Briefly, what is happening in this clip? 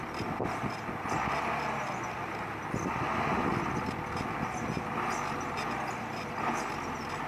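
A large truck's engine running steadily under a constant rushing noise.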